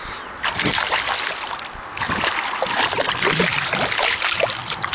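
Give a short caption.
A hooked smallmouth bass thrashing at the water's surface, with quick, irregular splashes.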